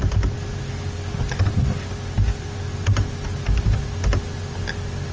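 Typing on a computer keyboard: scattered keystrokes in small clusters with pauses between, as a spreadsheet formula is entered, over a faint steady low hum.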